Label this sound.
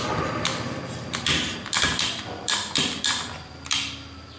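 circuit board handling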